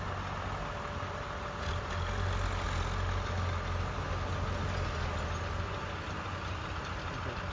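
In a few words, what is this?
tractor engine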